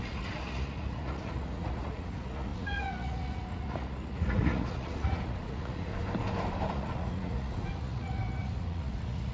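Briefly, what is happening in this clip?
A John Deere excavator loads crushed rock into a Western Star 4900 dump truck, over the steady running of the diesel engines.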